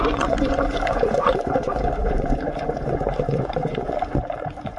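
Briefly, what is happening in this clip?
Underwater sounds picked up by a diver's action camera: a steady low rumble of water moving against the camera, gurgling, and scattered knocks from handling the spear and catch, with a few short quieter gaps.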